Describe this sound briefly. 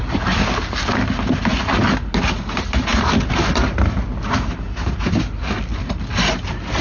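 Bubble wrap and paper crinkling and rustling as a cardboard box is packed by hand, with irregular sharp crackles throughout.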